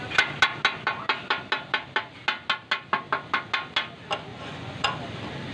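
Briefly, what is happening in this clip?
Kata-kat (tak-a-tak) being made: steel spatula blades chopping and tossing meat on a large round griddle, with sizzling underneath.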